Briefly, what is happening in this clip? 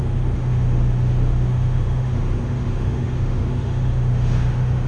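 Semi-truck's diesel engine running with a steady low drone, heard from inside the cab, with a few faint short clicks and hisses.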